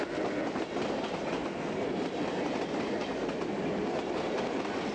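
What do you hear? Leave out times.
Passenger train running past along a station platform.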